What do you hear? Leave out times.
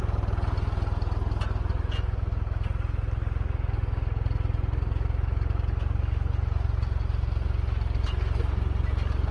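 Small tractor's engine running steadily while driving, a loud, even low drone with no changes in speed.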